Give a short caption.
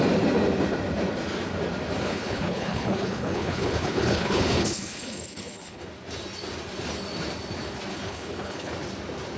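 CSX freight train rolling past: a steady rumble of wheels on the rails with clickety-clack and brief high wheel squeals.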